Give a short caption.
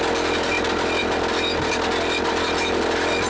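YN30A two-stroke petrol rock drill running steadily under load while boring into rock.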